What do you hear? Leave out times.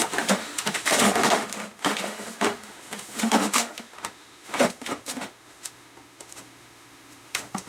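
Empty plastic water bottles crinkling and clattering in bursts as a ferret digs and burrows through a tray full of them, with quieter pauses between the bursts.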